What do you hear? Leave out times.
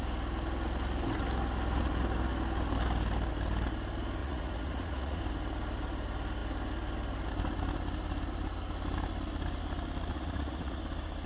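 Honda X-ADV motorcycle being ridden: engine running under a deep rumble of road and wind noise.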